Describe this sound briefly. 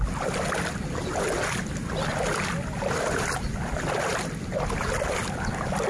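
Legs wading through knee-deep floodwater.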